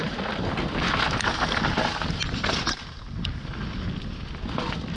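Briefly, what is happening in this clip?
Wind buffeting a helmet-mounted action camera's microphone as a mountain bike rides fast down a dirt trail. Tyre noise and sharp clacks of the bike rattling over bumps and roots come through it.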